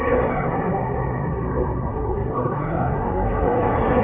Soundscapes > Nature
Text-AeoBert-Pad-pings-16
aeolian, moody, rain, storm, pings, swells